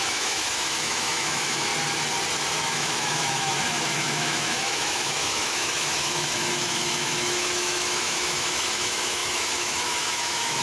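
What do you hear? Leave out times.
Hand-held diamond chain saw running steadily under load as its chain cuts into a concrete wall.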